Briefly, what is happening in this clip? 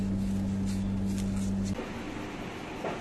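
A steady low electrical hum.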